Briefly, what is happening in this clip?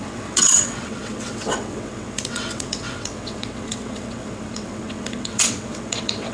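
Tools and small parts handled on a workbench: scattered clicks, knocks and rattles.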